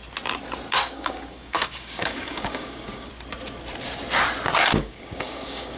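Plastic DVD case and disc being handled: several sharp clicks in the first couple of seconds, then a longer rustle that ends in a knock about five seconds in.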